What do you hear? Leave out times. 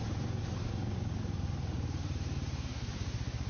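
A motor vehicle's engine running loud and close.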